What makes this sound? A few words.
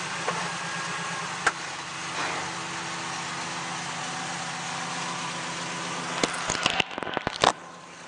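pickup truck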